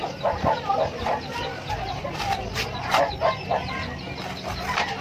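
Chickens clucking in a run of short calls, with a sharp tap about four and a half seconds in.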